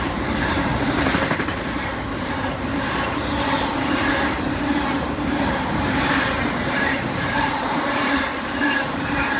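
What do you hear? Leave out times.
Double-stack intermodal container train rolling past, its steel wheels clicking and clattering over the rails in a steady continuous run of noise.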